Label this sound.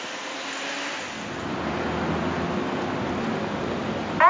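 siren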